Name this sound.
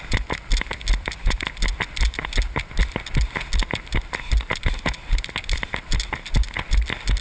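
footsteps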